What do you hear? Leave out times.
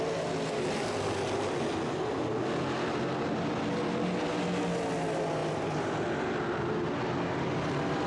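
A field of winged sprint cars' V8 engines racing together on a dirt oval, their pitch repeatedly rising and falling as the cars lift and get back on the throttle.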